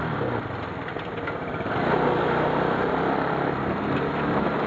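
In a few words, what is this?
ATV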